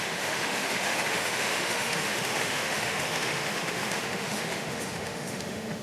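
Congregation applauding after the punchline, building over the first second and holding steady.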